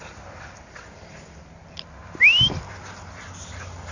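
Boxer dogs playing on grass. About two and a half seconds in comes one short, high squeal that rises in pitch, the loudest sound here.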